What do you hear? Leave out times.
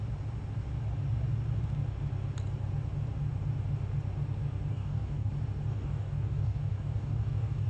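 Low, steady rumble of a large motor yacht's engines running as it manoeuvres stern-first into its berth, swelling slightly now and then.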